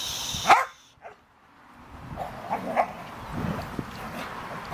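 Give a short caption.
Adult dogs barking through a wire fence at puppies.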